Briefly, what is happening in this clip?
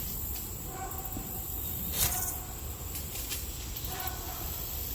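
Steady high-pitched buzzing of insects in summer trees, with several sharp knocks scattered through it.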